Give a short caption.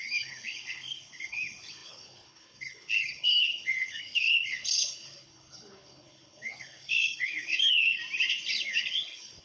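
Small songbirds chirping and twittering rapidly, in four spells with short pauses between them. It is a recorded nature soundtrack played back through a phone speaker, with a faint steady hum underneath.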